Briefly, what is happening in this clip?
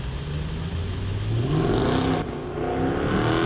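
Several cars accelerating away one after another, their engines revving up in a series of rising pitches as they pull off.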